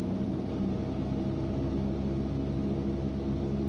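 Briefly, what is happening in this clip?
Saab 340B turboprop engine starting up, heard from inside the cabin.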